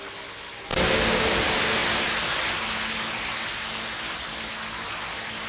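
Rushing water of the HSBC Rain Vortex indoor waterfall, a steady hiss that jumps suddenly much louder about half a second in, then eases off a little.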